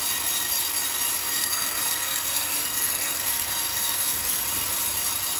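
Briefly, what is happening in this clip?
Band sawmill blade cutting lengthwise through a large teak log, a steady high-pitched whining hiss of steel in wood.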